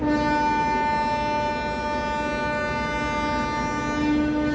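Indian Railways locomotive horn sounding one long, steady blast that begins a moment in and is still going at the end, over the rumble of the moving train.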